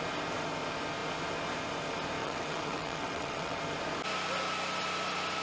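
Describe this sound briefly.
Fire engine running with its pump supplying a hose line.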